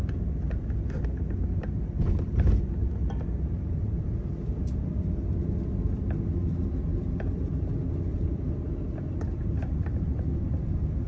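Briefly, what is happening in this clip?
Car on the move: a steady low rumble of engine and road noise, with a few faint clicks.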